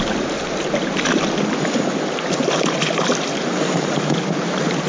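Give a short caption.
Steady rush of a fast-flowing river, with a few short splashes from a hooked grayling at the surface.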